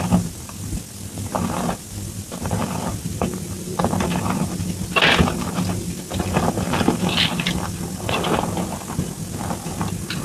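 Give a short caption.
Hands crushing and squeezing soft reformed gym chalk in a bowl, sped up to double speed: irregular crumbly crunches and powdery squeaks.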